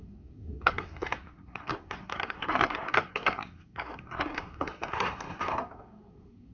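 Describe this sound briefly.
Handling and opening of a model aircraft's cardboard box and clear plastic blister tray: irregular clusters of rustling, crinkling and clicking.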